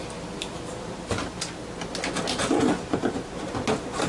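Small clicks and taps of a knife being handled over a cardboard box, with a louder knock a little past halfway. Near the end the blade starts slitting the packing tape on the box, a scraping, tearing noise.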